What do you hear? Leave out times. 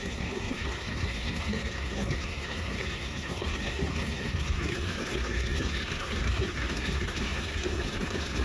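Shallow creek water trickling and splashing steadily, with dogs wading through it.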